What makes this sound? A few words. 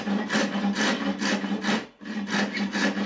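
handsaw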